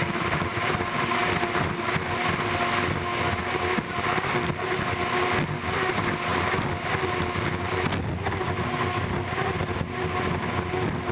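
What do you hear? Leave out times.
Unlimited hydroplane's turbine engine running flat out at racing speed, heard on board: a steady whine over the rush of hull, spray and wind noise.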